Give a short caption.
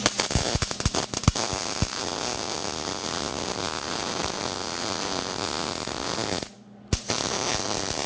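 MIG welder arc-welding a steel tab onto a steel shroud, a steady crackling hiss of the arc. It stops briefly several times where the trigger is let off between welds.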